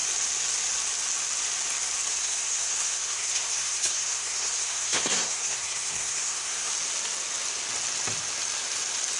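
BBQ-sauced pork fillet steaks sizzling steadily in a nonstick frying pan, with a couple of faint knocks.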